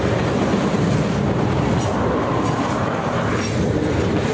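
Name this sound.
freight train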